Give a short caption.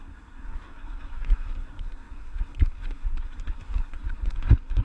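Mountain bike ridden over a dirt forest trail, heard through a GoPro action camera riding along: a constant low buffeting rumble with frequent small knocks and rattles from the bumps.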